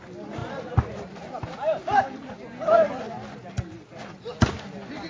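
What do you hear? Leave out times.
Volleyball being struck during a rally: a few sharp hits of hand on ball.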